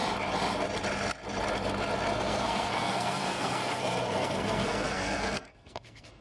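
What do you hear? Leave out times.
Bench drill press running and its bit cutting into a wooden board, a steady motor hum under the rasping of the cutter in the wood.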